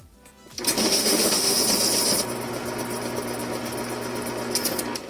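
X-ACTO School Pro electric pencil sharpener's motor and helical cutter sharpening a colored pencil: the motor starts about half a second in with a steady hum and a grinding cut. The sharper cutting noise eases partway through while the motor hum runs on, then stops shortly before the end.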